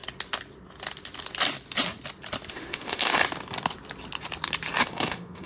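Trading-card pack wrapper crinkling and tearing as it is pulled open by hand, with the loudest rip about three seconds in.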